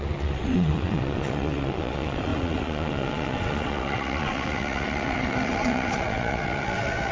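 Yokohama Minatomirai Railway Y500 series train arriving and braking over a low rail rumble. Its Hitachi IGBT-VVVF inverter gives a whine of several tones that grows clearer about halfway through, while some of the tones fall in pitch as the train slows.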